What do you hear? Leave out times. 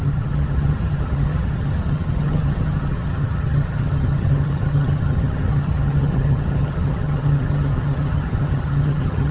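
Steady in-cabin rumble of road and engine noise from a Honda Civic Si coupe (FG2) cruising at an even speed, with no revving or gear changes heard.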